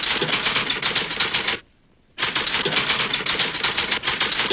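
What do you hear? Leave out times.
Typewriter typing in fast runs of keystrokes.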